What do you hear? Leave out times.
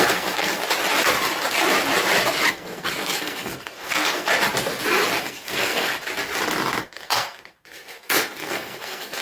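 Latex 260 modelling balloons squeaking and rubbing against each other and the hands as they are twisted and wrapped.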